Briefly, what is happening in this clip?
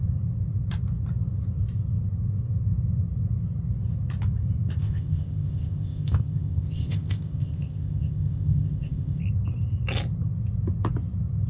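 Small plastic clicks, taps and handling noises as a toy spoon and bottle are worked against a doll's mouth.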